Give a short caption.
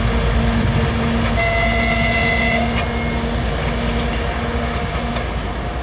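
TEP70BS diesel passenger locomotive's 16-cylinder engine running steadily as it pulls away, with the train rolling on the rails and the sound slowly fading.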